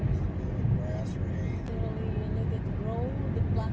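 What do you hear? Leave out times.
Steady road and engine rumble inside a car cruising at highway speed.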